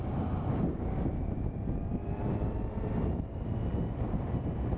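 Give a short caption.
Kawasaki Z1000 inline-four motorcycle riding at speed, its engine running under heavy wind rush on the helmet camera's microphone.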